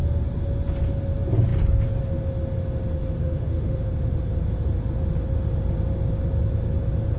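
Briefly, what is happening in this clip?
Scania L94IB bus under way, heard from inside the saloon: the low rumble of its DC9 diesel engine with the whine of its ZF Ecomat 5HP600 automatic gearbox. The whine slides slowly down and back up in pitch.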